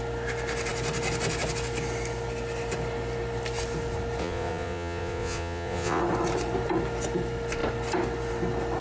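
Green scouring pad scrubbing the contacts of a pinball machine's Jones plug, a quick scratchy rasping from about half a second to two seconds in; this cleans the plug so it makes good contact. Then come a few light clicks of small parts being handled, the sharpest about nine seconds in, over a faint steady hum.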